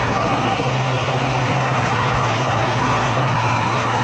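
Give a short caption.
A trailer-mounted 185 kVA diesel generator set in an enclosed canopy, running steadily at constant speed with an even low hum.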